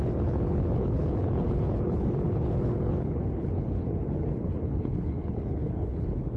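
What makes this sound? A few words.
motorcycle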